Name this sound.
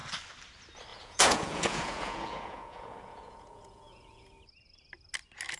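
rifle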